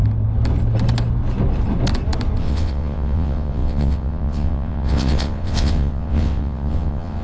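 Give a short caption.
City bus heard from inside the cabin, idling at a stop with a steady hum.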